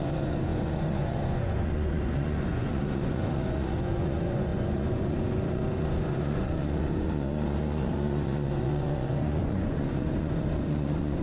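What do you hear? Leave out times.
Adventure motorcycle engine running under way.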